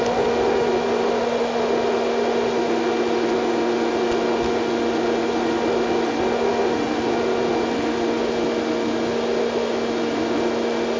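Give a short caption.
Electric motor and propeller of an FPV model plane in flight, picked up by an onboard microphone: a steady whine with rushing, wavering wind noise over the airframe.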